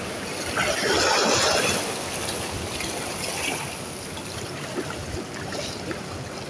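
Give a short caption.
Sea waves washing and splashing against rocks and a concrete seawall.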